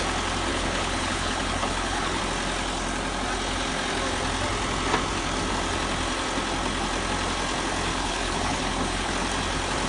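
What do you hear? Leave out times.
Diesel engine of an Ajax Fiori Argo 2500 self-loading concrete mixer running steadily at idle, a low even drone.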